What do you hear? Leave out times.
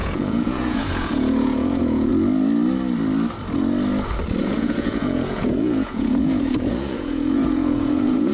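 Husqvarna TE300 two-stroke dirt bike engine under a riding load, revving up and down over and over as the throttle opens and closes, with a few brief dips in level.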